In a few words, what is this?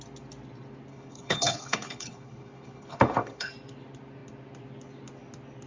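measuring spoons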